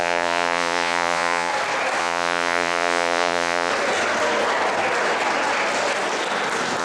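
Audience applauding, steady clapping from many people.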